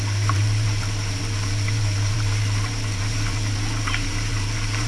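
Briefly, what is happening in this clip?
Boat engine running steadily at speed, a low hum, with water rushing and spraying along the hull.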